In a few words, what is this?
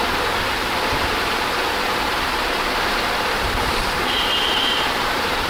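background noise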